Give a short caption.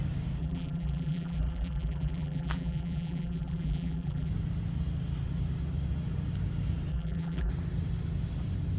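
Steady low rumble of a running motor vehicle engine or nearby road traffic, unchanging throughout, with a few faint clicks.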